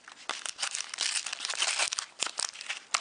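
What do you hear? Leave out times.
Foil wrapper of a Pokémon booster pack being torn open and crinkled by hand: irregular crackling and tearing, with brief pauses.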